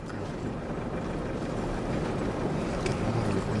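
Steady engine and tyre rumble heard inside a car moving along an unpaved dirt road.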